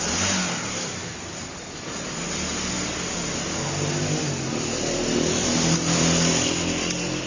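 A motor vehicle's engine running close by, coming in suddenly at the start and growing slowly louder, a shifting hum under a hissing rush.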